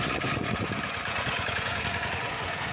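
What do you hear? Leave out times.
Single-cylinder Dongfeng diesel engine of a Quick Impala hand tractor running under load as it works through flooded paddy mud. The chugging is fast and steady and swells louder a couple of times.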